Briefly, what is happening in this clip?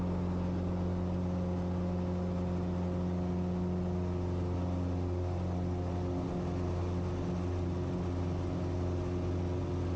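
Carbon Cub FX-3's four-cylinder piston engine and propeller running at steady power, a loud even drone that holds one pitch.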